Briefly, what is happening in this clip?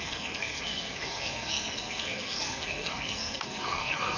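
Wild birds chirping and whistling on and off over a steady high-pitched insect hiss, with a few sharp clicks scattered throughout.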